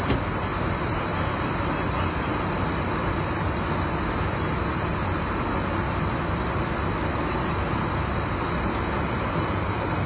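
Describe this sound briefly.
Loud, steady roar of aircraft in flight, engine and rushing air together, heaviest in the low end and unchanging, with a couple of faint ticks early on.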